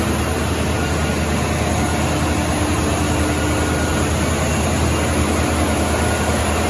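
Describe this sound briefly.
Guascor gas engine-generator set running steadily on digester methane: a loud, even engine drone with a deep steady hum.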